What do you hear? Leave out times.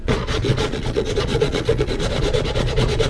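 Hand file rasping back and forth in quick strokes, filing out a square opening in a black plastic bracket piece to fit a rocker switch.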